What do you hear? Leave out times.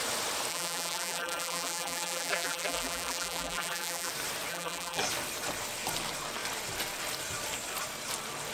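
Sliced onions and bell peppers sizzling in a large aluminium pot, with a spatula scraping and tapping against the pot as they are stirred.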